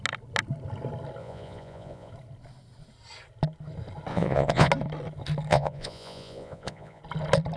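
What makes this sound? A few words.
scuba regulator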